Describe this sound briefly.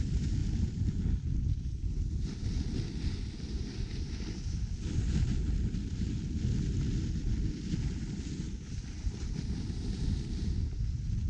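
Wind buffeting an action camera's microphone at speed down a ski slope, a steady heavy rumble.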